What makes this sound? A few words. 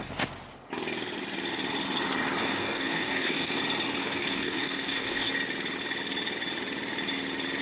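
jackhammer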